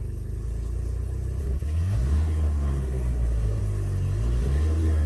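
Honda four-stroke outboard motor idling, then revved up about one and a half seconds in to around 2,000 RPM and held there, dipping briefly and rising again near the end.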